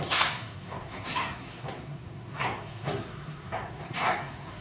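Hand-pumped hydraulic engine crane (Harbor Freight engine hoist) being jacked up under a heavy load: a string of short mechanical clunks and squeaks from the pump-handle strokes, about one every half second to second.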